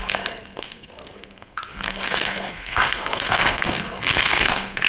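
Plastic snack wrapper crinkling as it is handled: scattered crackles, with the loudest burst of rustling a little after four seconds in.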